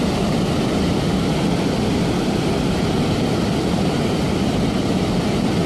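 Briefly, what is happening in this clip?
Turbulent river water rushing out through the open sluice gates of a movable weir: a steady, even rushing noise.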